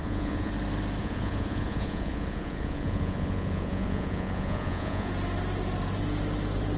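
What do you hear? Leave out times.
Case 235 compact tractor's diesel engine running under way.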